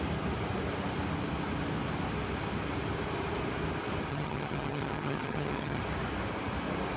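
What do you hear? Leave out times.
Steady road traffic noise: a continuous rush of passing vehicles with a low engine hum underneath.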